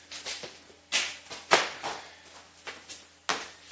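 Footsteps and heavy thuds on a concrete garage floor from a person moving through a burpee: sharp landings about a second in, just before two seconds in (the loudest) and about three and a half seconds in, with lighter knocks between them. A steady low hum runs underneath.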